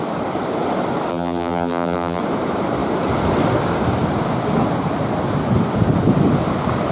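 Choppy sea water sloshing and lapping, with wind buffeting the microphone; the rumbling gusts swell louder about five and a half seconds in and again near the end.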